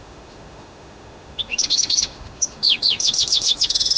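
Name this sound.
goldfinch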